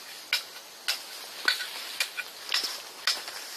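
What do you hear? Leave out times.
Woven bamboo fish-trap fence being pushed into a shallow stream, with about six short, sharp clicks and knocks from the slats and the water, over a faint steady hiss.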